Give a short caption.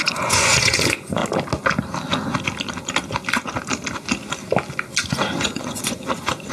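Close-miked eating sounds.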